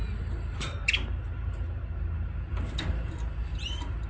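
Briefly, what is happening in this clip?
Young canary fledglings in a cage giving a couple of short, high chirps, one of them rising, over a steady low rumble and a few light clicks.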